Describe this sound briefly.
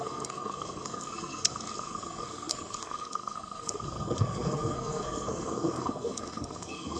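Underwater ambience.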